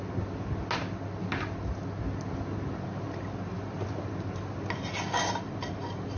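A metal kitchen knife clacking twice against a plastic tray, then a brief scraping rattle of metal on plastic about four and a half seconds in.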